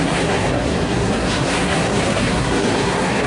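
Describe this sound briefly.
Freight cars of a mixed freight train rolling past at speed: the steady rumble and clatter of steel wheels on the rails. The passing cars include covered hoppers, tank cars, boxcars and centerbeam flatcars.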